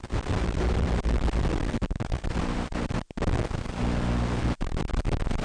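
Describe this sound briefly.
Loud static hiss from an analog FPV video link's audio channel, cutting out abruptly to silence many times at irregular intervals.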